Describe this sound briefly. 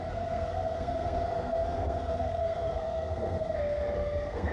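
Millennium Line SkyTrain metro train running, heard from on board.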